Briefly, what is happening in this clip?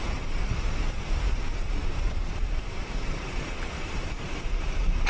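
Loud, steady low rumble from the erupting volcano and its billowing ash cloud, with wind buffeting the microphone.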